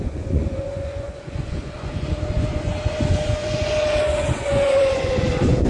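Electric motor and propeller whine of an FMS P-47 Razorback 1500 mm RC warplane flying overhead. Its pitch climbs gently, then drops about four and a half seconds in. Gusty wind buffets the microphone throughout.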